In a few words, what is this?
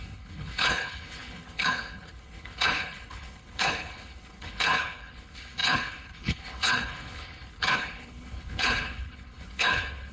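clock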